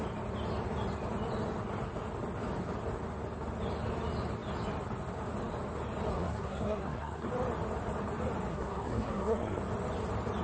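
Honeybees humming inside an opened hive box: a little hum, steady throughout. The beekeeper wonders whether the box is being robbed.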